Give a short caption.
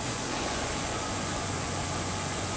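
Freshly rebuilt VW 1600cc single-port air-cooled flat-four idling, heard up close in the engine bay.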